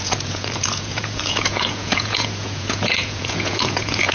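A bite into a fruit-topped pastry tartlet at the start, then chewing with scattered soft crunches and short mouth clicks.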